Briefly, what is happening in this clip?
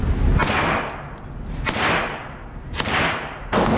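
9mm AR-9 pistol-caliber carbine firing a slow string of single shots in an indoor range.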